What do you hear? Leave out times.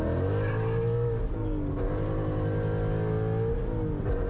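Ford Mustang GT's 5.0 V8 accelerating away from a green light, pitch rising through the gears and dropping at each upshift.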